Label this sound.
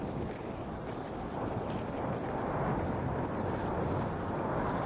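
skis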